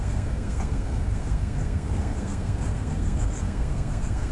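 Stylus scratching in many short, faint strokes across a tablet screen as the handwriting on the screen is erased, over a low steady hum.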